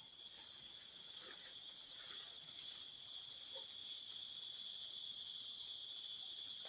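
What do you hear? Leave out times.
Steady chorus of forest insects: a continuous high-pitched buzzing drone at several pitches at once, unchanging throughout.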